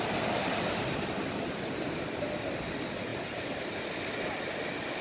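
Steady rush of surf breaking and washing up a sandy beach.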